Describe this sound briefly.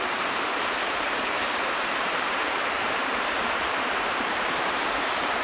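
Small waterfall cascading over rock.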